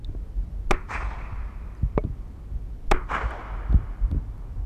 Lagunas de montebello - Deep blue water
mighty echoes inside one of the lagunas de bontebello, mexico.